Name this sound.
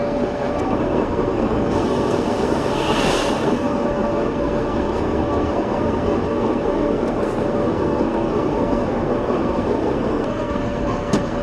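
machinery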